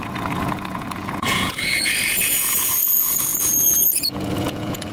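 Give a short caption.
Myford lathe running while a small brass nut is machined, with high-pitched squeals from the cut.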